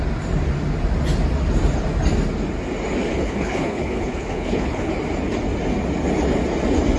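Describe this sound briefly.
Moscow metro 81-740/741 Rusich articulated train heard from inside the car while running, with a loud, steady rumble of wheels on rails.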